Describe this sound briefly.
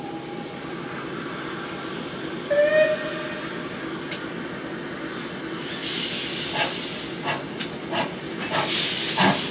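GWR 5700 Class pannier tank steam locomotive working a train of coaches past.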